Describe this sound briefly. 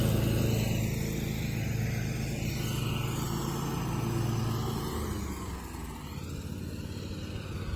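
Scag Tiger Cat II zero-turn mower's V-twin engine running steadily at mowing speed with the deck cutting grass.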